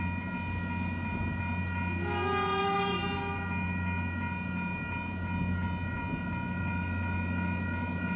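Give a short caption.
Level crossing alarm ringing steadily while a KiwiRail DSG diesel shunting locomotive rumbles up to and across the crossing, hauling container wagons.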